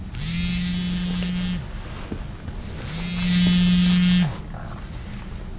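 LG touchscreen mobile phone vibrating with an incoming call: two buzzes of about a second and a half each, the second louder.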